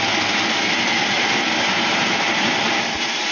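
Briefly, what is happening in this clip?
Large band sawmill running, its blade cutting lengthwise through a log fed along the table: a loud, steady mechanical rush, with a higher hiss that grows stronger during stretches of the cut.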